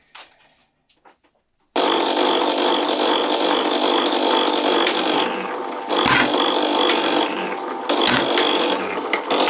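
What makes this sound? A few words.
workshop machine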